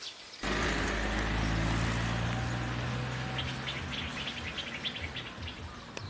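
Birds chirping over a steady low hum, which starts abruptly just under a second in.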